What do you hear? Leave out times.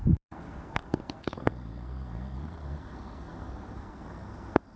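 Handheld outdoor ambience.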